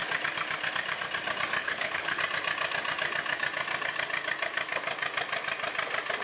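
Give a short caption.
Tractor engines in several back-to-back clips.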